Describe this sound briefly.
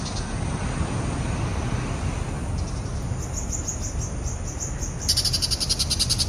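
Outdoor insect chorus.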